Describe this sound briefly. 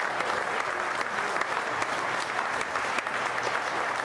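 Audience applauding steadily: many people clapping at once, with no break.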